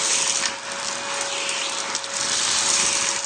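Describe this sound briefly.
Vacuum cleaner running with a steady whine, crackling and rattling in bursts as it sucks crunchy debris out of a shag rug.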